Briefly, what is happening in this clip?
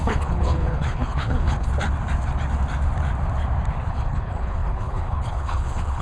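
French bulldog tugging at a rope toy.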